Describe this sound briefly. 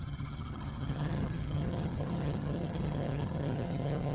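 Newly installed outboard motor running on its first try-out.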